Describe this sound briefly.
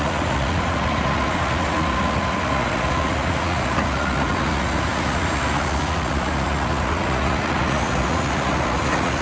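Heavy diesel engines of a loaded Mercedes-Benz Actros tipper truck and a Hitachi Zaxis 250LCN excavator running steadily, over a constant hum of motorway traffic.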